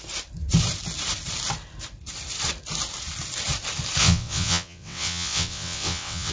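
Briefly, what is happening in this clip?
Clear plastic sheets crinkling and rustling irregularly as hands press and flatten a ball of minced chicken between them into a round burger patty, with soft low thumps now and then from the pressing hands.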